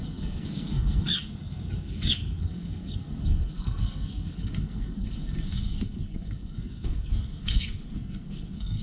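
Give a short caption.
Eurasian tree sparrows and a brown-eared bulbul at a seed tray: several sharp, steeply falling calls among softer chirps, with wing flutters and the patter of pecking and landing. A steady low rumble sits underneath.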